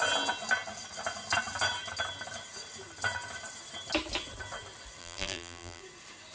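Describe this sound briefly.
Pots, pans and metal utensils being handled on a kitchen stove: a run of irregular clinks and knocks.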